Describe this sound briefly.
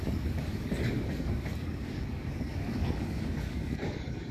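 Empty coal hopper wagons of a freight train rolling past, wheels clattering over the rails and the empty steel bodies rattling.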